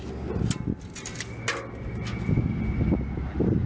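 Clicks and taps of metal being handled, one followed by a steady high ringing tone for about a second and a half, over a low rumble.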